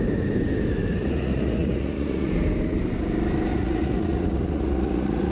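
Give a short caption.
Go-kart engine heard from on board, running hard through a lap, its pitch climbing and falling again and again as the driver accelerates out of corners and lifts into them.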